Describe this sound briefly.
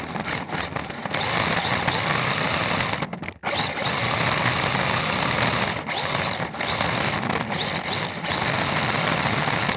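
Electric RC drift car heard from on board.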